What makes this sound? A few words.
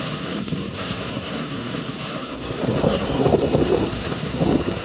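wind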